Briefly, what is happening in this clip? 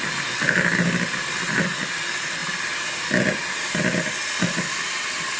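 Electric hand mixer running at a steady speed, its twin wire beaters whipping egg whites into foam in a plastic bowl.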